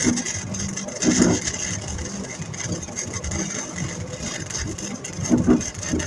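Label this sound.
welder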